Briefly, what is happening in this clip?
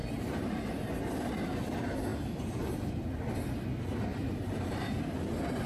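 Double-stack container well cars of a freight train rolling past close by.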